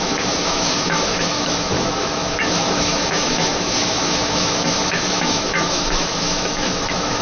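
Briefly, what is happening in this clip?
Food sizzling on a hot flat-top griddle.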